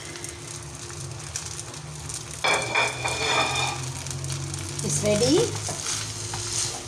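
Rice vermicelli with prawns frying in a wok on a gas stove, a soft steady sizzle over a low hum. About two and a half seconds in there is a sharp metallic clatter that rings briefly. Later a wooden spatula stirs and scrapes the noodles around the pan.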